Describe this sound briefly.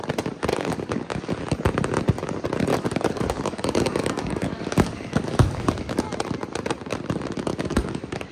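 Many fireworks going off at once: a dense, unbroken crackle of pops and bangs with no pauses.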